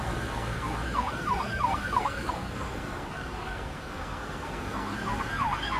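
A siren yelping: a quick up-and-down wail repeating about three times a second. It fades in the middle and comes back stronger near the end, over a low steady rumble.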